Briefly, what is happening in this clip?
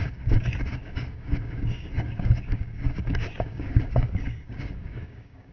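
Uneven wind rumble on an action camera's microphone, with scrapes and knocks from the camera being handled.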